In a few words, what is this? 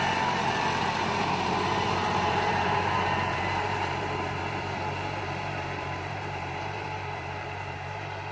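tractor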